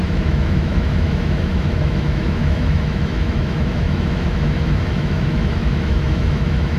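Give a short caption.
Cabin noise inside a Boeing 787-8 during taxi: a steady low rumble from the Rolls-Royce Trent 1000 engines at low thrust.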